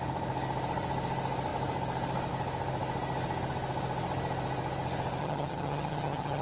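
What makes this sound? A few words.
hydraulic baler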